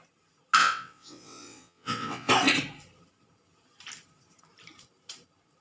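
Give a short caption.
Rose-ringed parakeet bathing in a shallow steel plate of water, splashing in short bursts.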